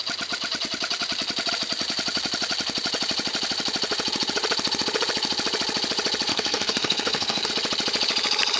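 A Cox .049 model glow engine converted to run on compressed air, driven by a 12-volt Bon-Aire tyre compressor, with both running together in a rapid, even clatter that grows a little louder toward the end.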